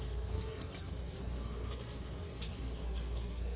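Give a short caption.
Steady high-pitched drone of insects.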